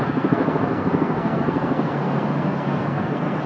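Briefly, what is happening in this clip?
Steady city street traffic noise, a constant wash of engines and passing vehicles.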